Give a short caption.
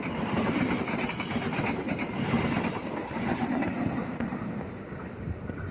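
Diesel-electric passenger train approaching.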